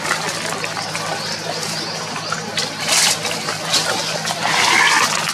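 Macaques moving over dry leaf litter, with a brief rustle about three seconds in and a short animal call about four and a half seconds in, over a steady low hum.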